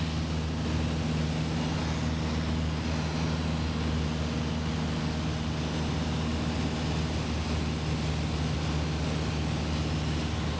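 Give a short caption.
Piper PA-28-161's four-cylinder Lycoming O-320 engine and propeller running steadily in flight, heard inside the cockpit, with a steady hiss over the low engine hum.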